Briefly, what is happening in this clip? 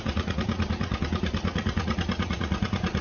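Antique farm tractor engine running steadily with a rapid, even firing beat and no big changes in pitch.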